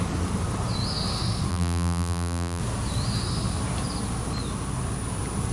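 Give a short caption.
Outdoor ambience: a steady low rumble.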